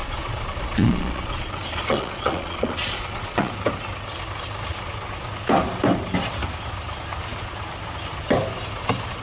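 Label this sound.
heavy machinery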